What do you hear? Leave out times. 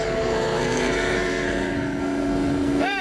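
Supercharged 5.8 L V8 of a 2014 Shelby GT500 heard from inside the cabin while cruising, with road and wind noise.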